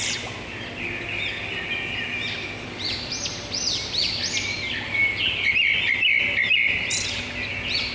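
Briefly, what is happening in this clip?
Balls of yeast dough (luqaimat) frying in hot oil, sizzling and crackling in uneven bursts.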